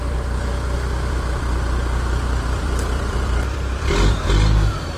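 Military-style cargo truck's engine running with a steady low rumble as it drives slowly. About four seconds in come two short, loud bursts of noise.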